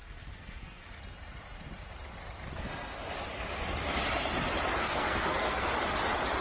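Vande Bharat Express electric multiple-unit train running past: a low rumble that grows into a louder, steady rush of wheels and air from about two and a half seconds in. A short steady tone sounds near the end.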